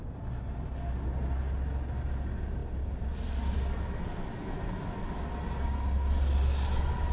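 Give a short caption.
Low, steady rumble of road vehicles.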